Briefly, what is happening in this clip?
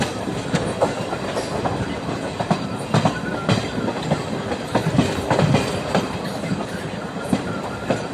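Passenger coach wheels clattering over rail joints and points as the train runs out of the station, with irregular sharp knocks over the steady rumble of the moving train.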